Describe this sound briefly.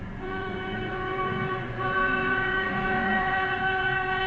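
A car horn held down as the car drives past a stationary listener on the sidewalk.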